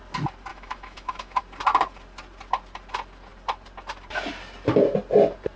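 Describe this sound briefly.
Irregular light clicks and taps of small parts and tools being handled.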